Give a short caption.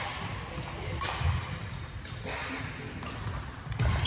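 Badminton rally: several sharp racket hits on the shuttlecock, irregularly spaced, with footsteps thudding on the court floor.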